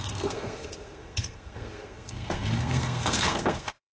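Plastic pull-back motor of a LEGO Technic 42073 car whirring as the car is pushed back and rolled across a tabletop, with sharp plastic clicks. The loudest clatter comes about three and a half seconds in, and the sound cuts off abruptly just before the end.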